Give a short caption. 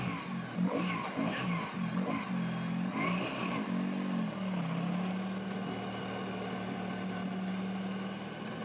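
Honda ST1100 Pan European's V4 engine running as the bike is ridden, with wind noise on the helmet microphone.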